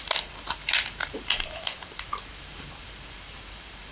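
Crunching bites of Jagariko potato snack sticks being chewed, several sharp crunches in the first two seconds or so, then quiet.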